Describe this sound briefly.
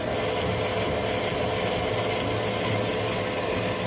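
Centre lathe turning a large steel shaft, the cutting tool running a steady cut over the motor and gearbox hum.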